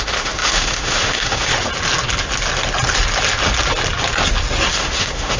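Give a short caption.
A diamond painting canvas crinkling and rustling as it is handled and rolled up by hand, with irregular crackles and a few sharper ones.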